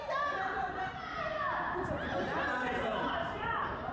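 Young children's voices shouting and calling out to each other during a youth football match, several overlapping, high-pitched and continuous.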